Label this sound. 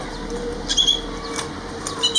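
finch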